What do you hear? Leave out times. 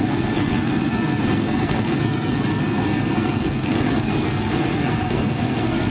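Cabin noise inside a Boeing 747 landing: a steady engine and airflow rumble through the last of the final approach, touchdown and the rollout on a wet runway, with reverse thrust on the rollout.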